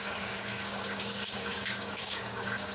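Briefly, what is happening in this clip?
Water spraying from a handheld shower head onto a person's body, a steady hiss with scattered sharper splashes and drips. A steady low hum runs underneath.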